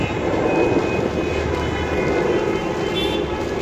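Steady rumble of heavy, slow-moving traffic: many cars' engines and tyres in a jammed car park.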